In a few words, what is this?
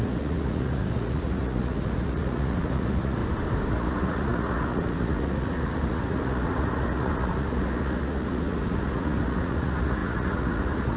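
ambient noise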